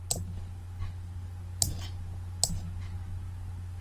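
Computer mouse clicking three times, sharp single clicks spaced a second or so apart, over a low steady hum.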